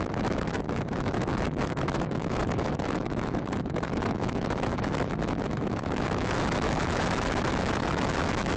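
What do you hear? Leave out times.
Loud, steady rush of wind and road noise from a vehicle driving along an airport runway, with wind buffeting the microphone.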